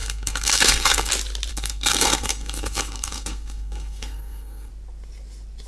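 Foil wrapper of a Ravnica Allegiance booster pack being torn open and crinkled by hand, with the loudest crackles about one and two seconds in. After about three seconds it drops to faint rustling as the cards are slid out of the wrapper.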